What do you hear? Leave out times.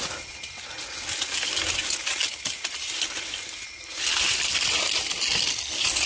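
Dry leaves rustling and crackling as they are pushed and trampled, with scattered small snaps of twigs.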